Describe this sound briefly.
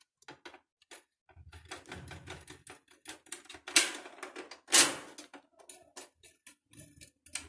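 Irregular metallic clicks and rattling from hands working brass connector fittings inside a Jaquar stainless-steel overhead shower body, as the fittings are tightened and the body is shifted and turned. The clicks come in denser clusters at intervals, with a few sharper knocks.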